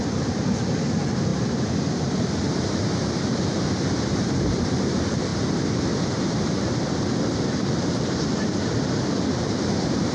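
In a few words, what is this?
floodwater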